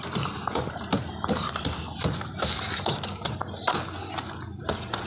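Plastic toy trucks knocking and clicking against concrete, a scattered run of sharp clicks with two louder knocks just before the middle and again a little after it.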